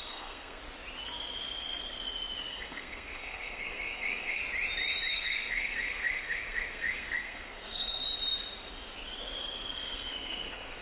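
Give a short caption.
Several birds calling over a steady background hiss of forest ambience.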